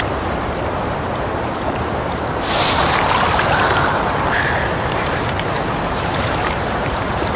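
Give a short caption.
Water rippling and lapping as a steady, quiet wash.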